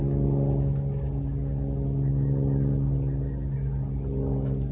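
A motor running steadily: a low, even hum at a constant pitch.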